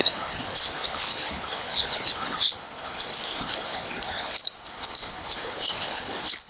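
Zip ties being threaded and pulled through their heads around a wooden part: faint, irregular small plastic clicks and ticks, a few sharper ones in the second half.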